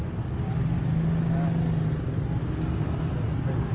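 Loud, steady low hum and rumble of motor traffic running nearby.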